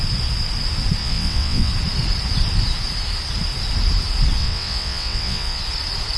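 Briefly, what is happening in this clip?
Rural field ambience: a steady, high, unbroken chorus of crickets.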